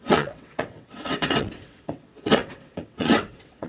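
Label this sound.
gouge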